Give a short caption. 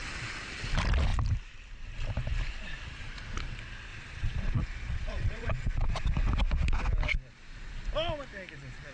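Water splashing and sloshing around a person wading and swimming through a shallow canal, with water running over a low weir, and heavy rumbling surges where the water hits the camera's microphone.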